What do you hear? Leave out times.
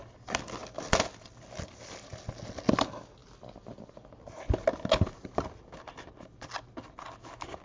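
Trading card packs being pulled from an opened box and torn open by hand: irregular crinkling and tearing of foil pack wrappers, with a few sharp knocks as the box and packs are handled.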